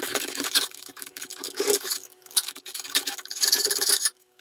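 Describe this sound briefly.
Hands handling the halves of a crusty buckwheat loaf on a ceramic plate.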